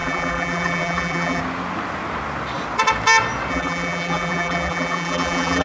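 Steady traffic noise with a low engine hum, and a vehicle horn sounding three short toots about halfway through, the last a little longer.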